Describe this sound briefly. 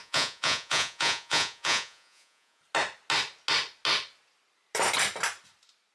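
Hammer tapping a small hand chisel into wood to cut a recess by hand.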